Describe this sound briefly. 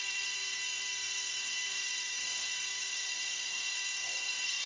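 Plasma cutter cutting steel sheet.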